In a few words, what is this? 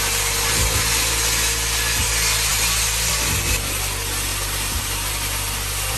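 angle grinder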